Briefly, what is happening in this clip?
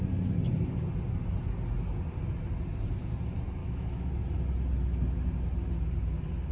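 Dodge Charger R/T's 5.7 L Hemi V8 heard from inside the cabin while driving slowly.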